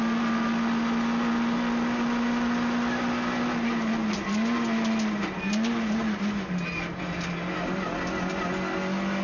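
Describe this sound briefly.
Citroën Saxo rally car's four-cylinder engine running hard at steady high revs, heard from inside the cabin.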